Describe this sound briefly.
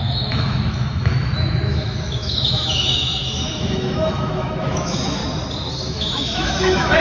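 A basketball bouncing repeatedly on a hardwood gym floor as players dribble up the court, with players' voices calling out, echoing in a large hall.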